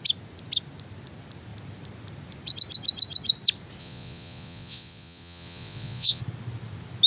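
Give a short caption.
White-headed munia (emprit kaji) chirping.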